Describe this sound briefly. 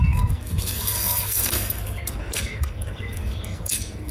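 Outdoor rural ambience: birds giving short chirps and calls.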